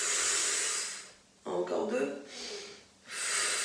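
A woman's forceful breaths out through the mouth, two long hissing exhales about three seconds apart, breathing out on the effort of a Pilates exercise. A short voiced sound falls between them.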